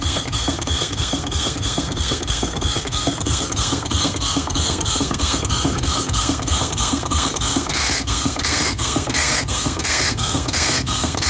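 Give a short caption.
Bolton No.7 model steam engine, a single double-acting cylinder driving a cast-iron flywheel, running on compressed air with a steady fast mechanical clatter.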